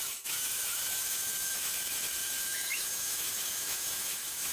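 Electric hand mixer running steadily, its beaters whipping powdered whipped-cream mix and milk in a tall plastic beaker. It cuts out for an instant about half a second in, then runs on with a steady high whine.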